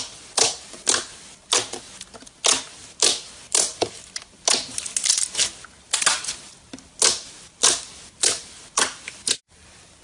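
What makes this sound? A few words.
slime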